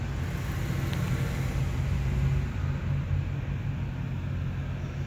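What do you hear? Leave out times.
Steady low rumble of background noise.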